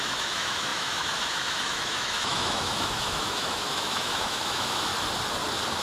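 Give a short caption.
Steady rushing of a tall stepped waterfall, about 50 m high, pouring into its plunge pool; the tone of the rush shifts a few times.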